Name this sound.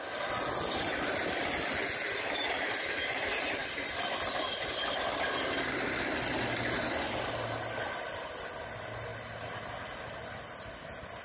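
train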